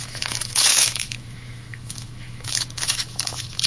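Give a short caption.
Foil booster pack of trading cards crinkling and crackling as it is pulled from the box and torn open.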